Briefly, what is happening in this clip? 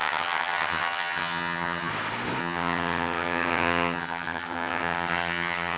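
Car drifting at speed.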